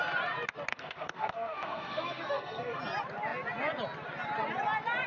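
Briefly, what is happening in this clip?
A crowd shouting and cheering, many voices overlapping.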